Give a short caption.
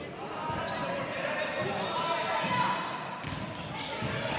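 Basketball bouncing on a hardwood court in a large, echoing sports hall, among the shouts of players and spectators.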